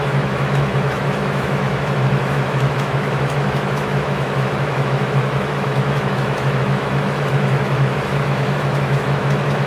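Steady low hum with an even hiss, unchanging throughout: constant background machine noise.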